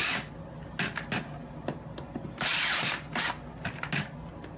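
DeWalt cordless drill driving screws into a chair's metal J-bar bracket in three short bursts of the trigger, with sharp clicks in between.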